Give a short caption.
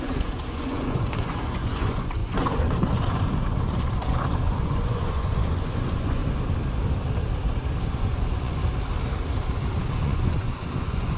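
Rolling noise of a 2021 Giant Trance X mountain bike riding a dirt trail: tyres rumbling over gravel and wind buffeting the handlebar-mounted camera microphone, with a steady low hum underneath.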